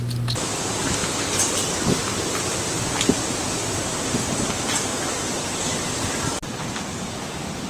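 A few sharp clicks as a cat claws and bites a sisal scratching post, over a low steady hum. About half a second in, this gives way to a steady outdoor hiss with scattered soft taps, which drops a little near the end.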